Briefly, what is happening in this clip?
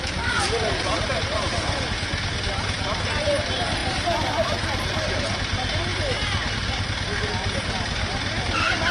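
Scattered voices of several people talking in the background over a steady low rumble of an idling bus engine.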